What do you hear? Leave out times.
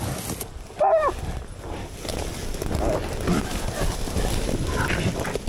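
Leaves and branches rustling and snapping as someone pushes through thick brush.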